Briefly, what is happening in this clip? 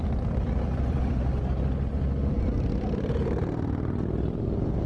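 Motorcycle engine running while the bike is ridden.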